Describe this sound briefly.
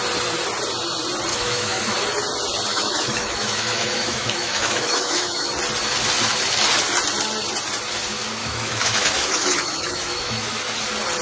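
Bissell Helix vacuum cleaner running over a shag rug, its motor whining steadily while grit and debris crunch as they are sucked up. The level swells and dips a little through the passes.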